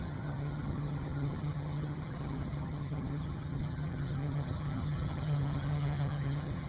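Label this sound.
traffic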